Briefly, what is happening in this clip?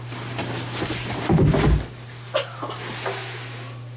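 A person tumbling off a bed onto the floor: bedding rustles.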